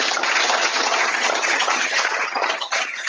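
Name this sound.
applause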